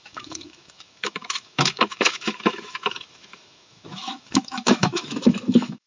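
Close handling noise: two flurries of rapid clicks and taps, the first about half a second in and the second around three and a half seconds in, with a few sharper clicks near the end of the second flurry.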